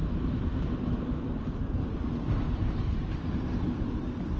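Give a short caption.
Wind buffeting the microphone, with a faint steady hum underneath.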